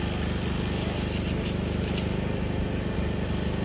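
Steady low hum of an engine running at idle, unchanging in pitch and level, with a few faint ticks over it.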